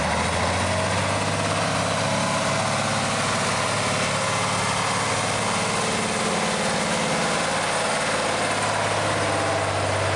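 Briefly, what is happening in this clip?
Heavy old off-road truck's engine running hard under load on a steep muddy climb.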